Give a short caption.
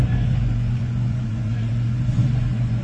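Toyota crawler's engine running at a steady low speed as the truck crawls through mud ruts.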